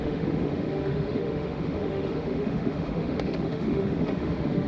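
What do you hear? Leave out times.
Steady cabin noise inside a Boeing 737-400 rolling along the ground after landing: the even, unchanging sound of its CFM56 engines and airframe, with a couple of faint ticks.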